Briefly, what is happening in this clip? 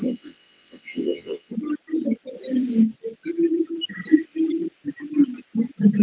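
Muffled, dull-sounding speech from a person talking over a video call, heard in short syllable-like bursts throughout.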